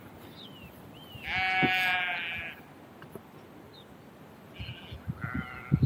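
A sheep bleats once, a long call about one and a half seconds in, over faint bird calls. A few soft knocks come near the end.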